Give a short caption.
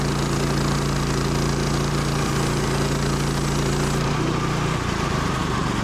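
Small gasoline engine of a Frontier OS31 portable band sawmill running steadily under throttle.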